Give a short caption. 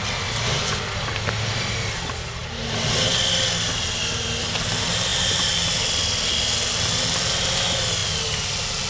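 Lincoln LS stuck in snow and ice, its engine revving up and down as the driven wheels spin without grip, the tires giving a high wavering whine against the ice. A few sharp clicks come through, rocks and ice flung from the wheels hitting a car parked behind it.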